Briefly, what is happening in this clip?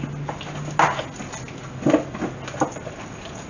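Hands squishing and patting a whole porgy in thick batter in a plastic container: irregular wet slaps and squelches.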